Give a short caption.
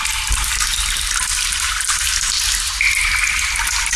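Water drops falling into water.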